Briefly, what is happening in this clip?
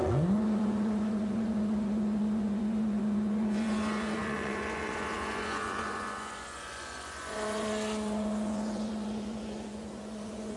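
Table saw motor starting and quickly spinning up to a steady hum.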